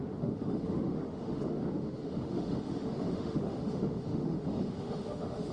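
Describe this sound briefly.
Airbus A320neo's turbofan engines running as the airliner rolls slowly along the runway: a steady rumble with a faint steady tone.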